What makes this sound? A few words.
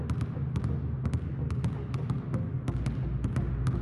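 basketball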